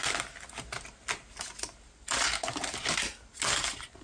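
Plastic page sleeves and the metal rings of a ring binder being handled as pages are taken out: a scatter of light clicks and rustles, with the sharpest click about three and a half seconds in.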